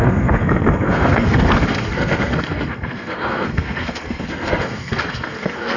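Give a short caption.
Trek Top Fuel 8 mountain bike descending singletrack at speed: tyres rumbling over dirt and rock.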